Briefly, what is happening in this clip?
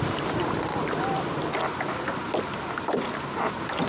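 Small waves lapping and slapping against a plastic kayak hull in irregular light splashes and ticks over a faint, steady hiss.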